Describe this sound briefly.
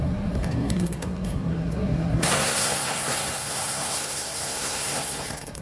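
Cordless ratchet with a T40 Torx bit backing out a bolt: a few sharp clicks.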